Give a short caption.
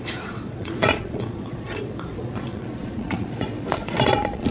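Fingers working rice on a stainless steel plate.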